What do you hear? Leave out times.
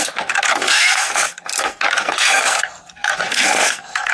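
Screwdriver backing T10 Torx screws out of a plastic headlight housing, in many short spells with brief pauses between them.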